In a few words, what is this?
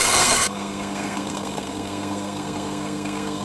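coffee machine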